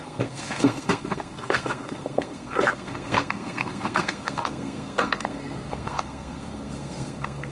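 Irregular clicks and taps of small hard objects being handled: a clear plastic case and steel drill bits picked up and set down on a workbench, the sharpest click about five seconds in. The tapping stops about six seconds in.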